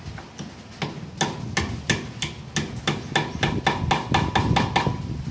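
Hammer blows on metal, a quick run of ringing strikes at about three a second, starting about a second in, with two more just before the end.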